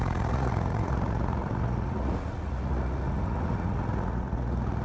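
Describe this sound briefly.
Harley-Davidson Sportster Forty-Eight's air-cooled 1200 cc V-twin running steadily while the bike is ridden at an even cruising speed.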